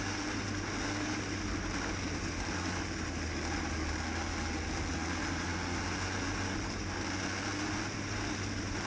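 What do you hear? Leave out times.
Onboard sound of a cadet racing kart's small engine at race speed, its pitch rising and falling as it accelerates and lifts off through the corners.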